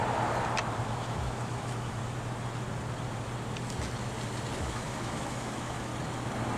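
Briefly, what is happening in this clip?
Steady low mechanical hum under a continuous wash of urban street noise, with a few faint short ticks scattered through it.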